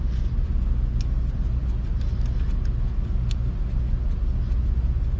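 Steady low background rumble, with a few faint light clicks of a bolt being threaded in by hand.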